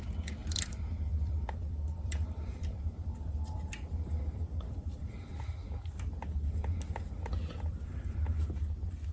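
Scattered small clicks and rubbing as hands fit and press parts onto the base of a car's gear shift lever, over a steady low hum.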